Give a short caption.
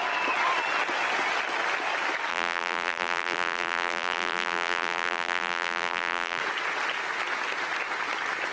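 Large arena audience applauding, a dense steady clapping.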